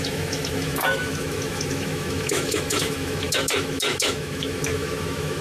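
Oil bubbling steadily in a deep-fry pot, with sharp metal clinks of a ladle and mesh skimmer against the pots: one about half a second in, then a quick cluster of about seven between roughly two and four seconds in.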